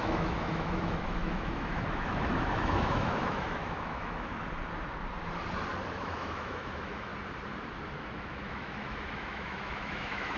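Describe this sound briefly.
Urban road traffic.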